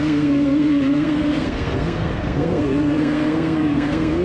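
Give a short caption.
Kawasaki KX250 two-stroke motocross engine at full throttle, heard from the rider's helmet camera. It holds high revs for stretches, and several times the pitch sweeps sharply up and drops again as the throttle is opened and shut.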